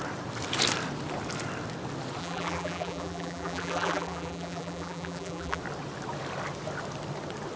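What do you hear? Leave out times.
Steady watery ambience of rain and wet ground.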